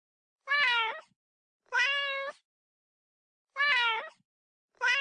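Domestic cat meowing four times, as two meows followed by the same two again. Each meow lasts just over half a second.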